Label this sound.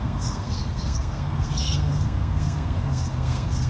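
bird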